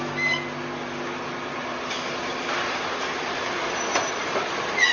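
Truck assembly-line machinery: a steady mechanical din with a few sharp clanks and a short high squeal near the end.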